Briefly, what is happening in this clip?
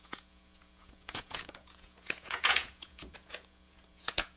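A tarot deck being shuffled by hand: a long run of soft card clicks and slaps, with a few longer riffling bursts.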